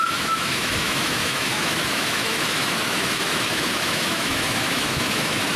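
Routin Linn waterfall: water falling down a rock face into a pool, a steady rushing splash.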